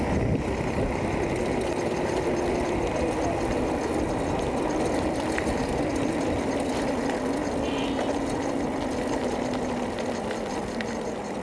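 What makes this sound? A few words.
wind noise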